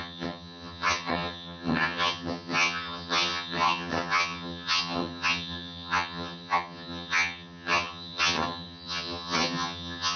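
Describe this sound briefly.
Close-miked chewing and biting of spiced chicken leg pieces eaten by hand.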